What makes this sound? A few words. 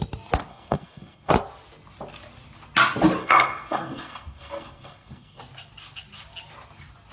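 object handling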